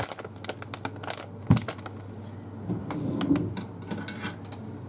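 Plastic pouch of vacuum-packed corn crinkling and crackling irregularly as it is handled on a table, with a single thump about a third of the way in.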